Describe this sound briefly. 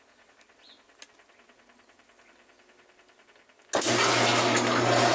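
Whirlpool top-load washing machine running its spin-drain, motor and pump working as the water is pumped out.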